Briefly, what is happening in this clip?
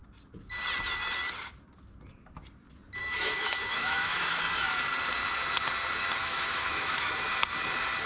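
Cordless drill boring into a Mazda MX-5's oil pan, a steady motor whine with the bit cutting metal.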